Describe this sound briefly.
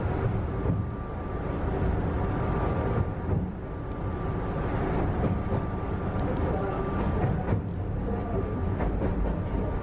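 Narrow-gauge Yokkaichi Asunarou Railway train running, heard from inside the car: a steady low rumble of wheels on the rails with a thin whine over it that comes and goes.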